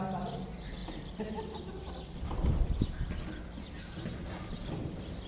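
Men's voices talking, with a low thud about two and a half seconds in as a cardboard air-conditioner carton is shifted on the truck bed.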